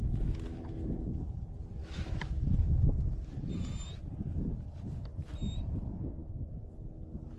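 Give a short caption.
Shotgun firing at a duck.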